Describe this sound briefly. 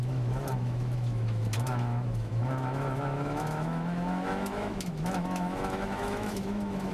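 Peugeot 206 rally car's engine at full stage pace, heard from inside the cabin, its pitch climbing and falling as the driver accelerates, brakes and shifts.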